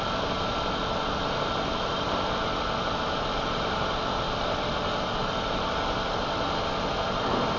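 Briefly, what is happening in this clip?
VW Golf Mk4 2.0-litre four-cylinder engine idling steadily while warming up after a thermostat replacement, the new thermostat not yet open.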